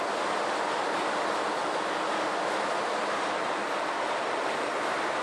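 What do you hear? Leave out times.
Container ship engine-room machinery running, with the MAN B&W 12K90MC twelve-cylinder two-stroke main diesel at work: a loud, steady, even din with no let-up or change.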